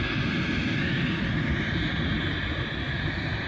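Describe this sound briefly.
Jet airliner engines running with a steady roar and a high whine.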